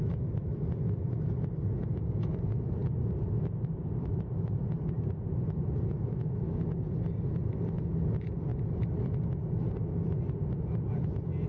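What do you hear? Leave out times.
Steady cabin noise of a Boeing 737-900ER in descent, heard from a window seat over the wing: a deep, even rumble of its CFM56 turbofan engines and the airflow over the fuselage.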